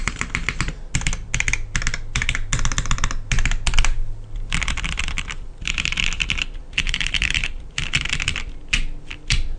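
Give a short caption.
Mechanical keyboard typing: a Matrix Falcon 6xv2.0 with an FR4 half plate, Cherry-topped Tangies switches lubed with Krytox 205g0, and GMK keycaps.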